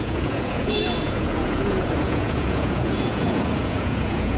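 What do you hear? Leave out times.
Street traffic noise.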